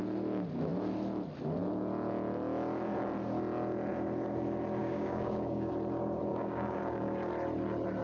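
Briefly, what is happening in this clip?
High-powered outboard-driven go-fast boats running at speed through choppy water, with spray and wind rush.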